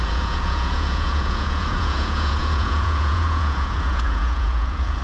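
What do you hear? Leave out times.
Go-kart engine running at racing speed, picked up by an onboard camera, with heavy wind rumble on the microphone. The engine's pitch shifts a little now and then.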